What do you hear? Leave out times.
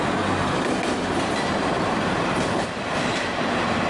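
DR1A diesel multiple unit running past on the line, its diesel engine and wheels sounding steadily.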